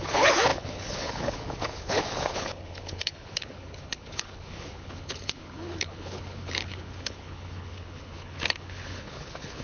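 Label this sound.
handling noise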